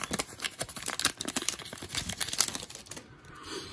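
Foil wrapper of a Panini Mosaic basketball card pack crinkling and tearing open in rapid crackles. The crackling dies down about three seconds in as the cards come out.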